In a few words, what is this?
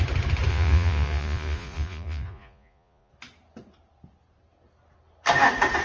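engine starter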